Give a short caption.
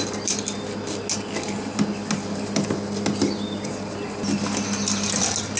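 Small clicks and scrapes of a screwdriver and bare copper ground wire against a receptacle's green ground screw and metal strap as the ground is fastened.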